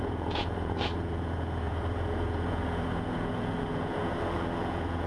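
Cessna 150's Continental O-200 four-cylinder engine running steadily at full takeoff power, heard from inside the cabin during the takeoff roll and lift-off. Two brief high chirps come about half a second in.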